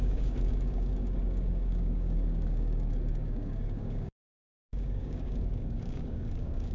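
Steady engine and road rumble heard from inside a moving vehicle's cabin while driving. The sound cuts out completely for about half a second near the middle, then resumes.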